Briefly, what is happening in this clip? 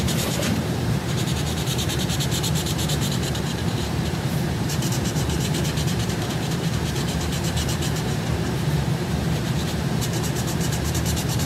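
Felt-tip marker scratching across paper in repeated coloring-in strokes, over a steady low hum, with a couple of light ticks.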